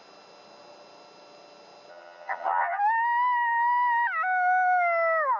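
Coyote howl call played as a vocal to draw in coyotes: after a rough start about halfway in, one long howl rises to a held note, steps down in pitch, and falls away near the end.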